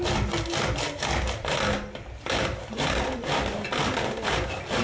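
An ear of fresh corn grated on a stainless steel box grater, rasping strokes about three a second, with a short pause about two seconds in.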